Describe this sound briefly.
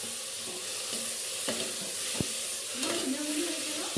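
Onions and garlic paste sizzling as they fry in ghee and oil in a pan, with a spoon stirring and scraping through them and a couple of sharp taps on the pan.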